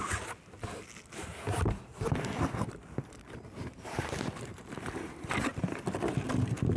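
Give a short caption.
Clear plastic packaging crinkling and rustling as a small accessory is unwrapped by hand, with cardboard packing being handled and a few sharper knocks.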